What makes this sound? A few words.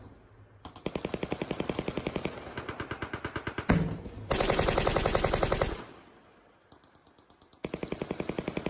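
machine gun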